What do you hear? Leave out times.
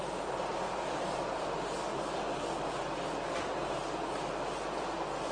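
Whiteboard duster rubbing over a whiteboard in quick repeated strokes, wiping off marker writing, over a steady background hiss.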